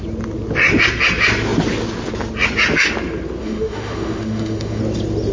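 Eurasian magpie giving its harsh chack-chack chatter: two short rattling series of notes, about half a second in and again about two and a half seconds in, over a steady low background hum.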